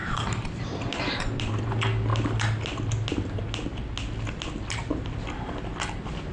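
Close-miked chewing of a mouthful of bakso meatball in broth: wet mouth clicks and smacks, many short sharp ones scattered throughout, over a low steady hum.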